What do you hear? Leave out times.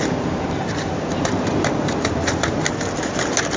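Plastic bag being handled, rustling and crinkling, with scattered small clicks.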